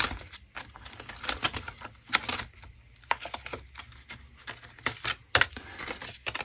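Light, irregular clicks, taps and rustles of hands handling a ring binder's clear plastic pockets: pages turned and a card slid out of a sleeve.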